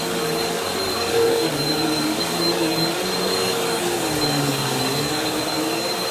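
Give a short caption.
Bissell upright vacuum cleaner running on a thick rug, with a steady high whine over its motor hum.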